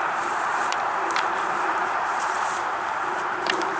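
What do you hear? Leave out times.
Steady outdoor background hiss.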